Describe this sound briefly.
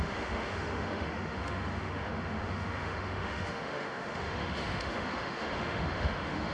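Small motor cruiser passing close on a canal.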